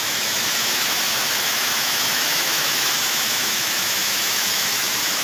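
Water cascading over rocks, a steady, loud rush close to the microphone.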